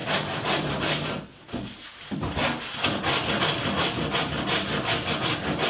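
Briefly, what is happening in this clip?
Handsaw cutting through the edge of a wooden stitch-and-glue kayak deck piece: rhythmic back-and-forth strokes.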